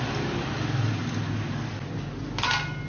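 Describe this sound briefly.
A steady low hum runs throughout.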